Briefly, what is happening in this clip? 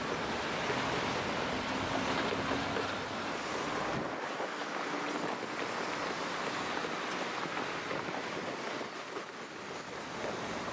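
Steady road traffic noise from cars and trucks driving past.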